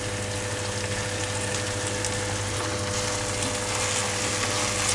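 Balsamic vinegar sizzling in a hot frying pan with chopped shallot, stirred with a silicone spatula. The sizzle is a steady hiss with faint ticks and grows a little louder about three seconds in.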